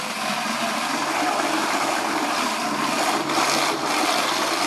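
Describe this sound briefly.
Electric pork-paste grinder, a steel-drum bowl cutter, running steadily at speed, its blades churning raw pork into a smooth paste.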